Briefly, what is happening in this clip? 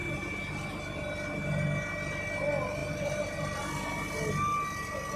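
Volvo ABG5870 asphalt paver running as it lays asphalt.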